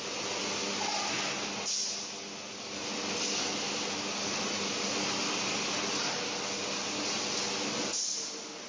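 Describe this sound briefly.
Sheet-metal press machinery in a steel-drum works running.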